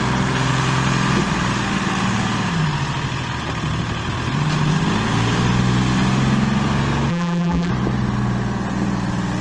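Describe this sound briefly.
The Erie Bucyrus backhoe's three-cylinder diesel engine runs steadily, its speed dipping and recovering a few times.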